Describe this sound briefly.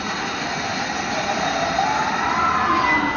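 E233-series electric train starting to pull away from the platform.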